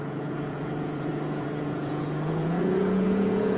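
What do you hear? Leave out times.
Engine of a motor launch running with a steady drone.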